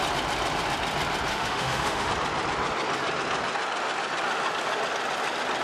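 Antique John Deere two-cylinder tractor engines running as the tractors drive past, an even popping exhaust beat. The deep bass drops away about two and a half seconds in.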